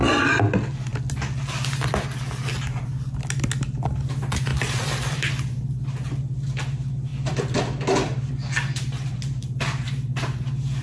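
Light clicks and rustles of freshly fried tortilla chips and paper towel being handled on a paper plate, over a steady low hum.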